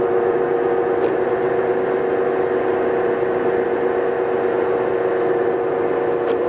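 Blanchard 11-16 rotary surface grinder running with a steady motor hum as its wheelhead moves on the power rapid traverse. Two brief clicks, about a second in and near the end.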